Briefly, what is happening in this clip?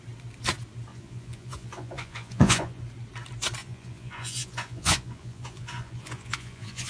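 Thick white slime being pressed and poked with the fingertips, giving many sharp, irregular crackling clicks and pops over a low steady hum.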